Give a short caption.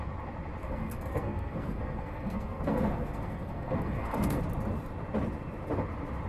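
JR Hokkaido 721 series 4000-subseries electric train (Toshiba GTO inverter motor car) running at speed, heard from inside the car: a steady rumble.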